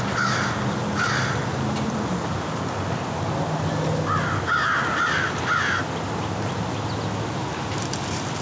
Matoska Park - Matoska Park Part 1
The sound of a warm March day at Matoska Park in White Bear Lake, MN